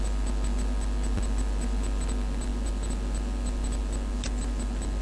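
Steady low electrical hum with an even hiss from the recording setup, and a single sharp click about four and a half seconds in.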